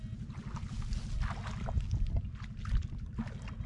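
Paddy water sloshing, with a few short splashes as hands grope through it for fish, over a steady low rumble of wind on the microphone.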